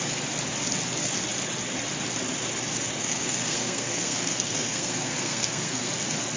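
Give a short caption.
Lawn sprinkler spraying water from a garden hose, a steady hiss.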